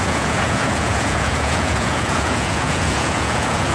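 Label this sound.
rain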